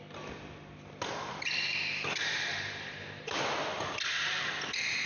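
Badminton rackets striking the shuttlecock in a fast doubles rally: about five sharp smacks roughly a second apart, each ringing on in a large hall. Court shoes squeak on the floor between the hits.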